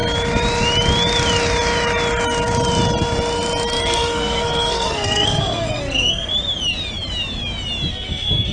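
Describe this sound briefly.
Fire engine siren wailing, repeatedly rising and falling in pitch.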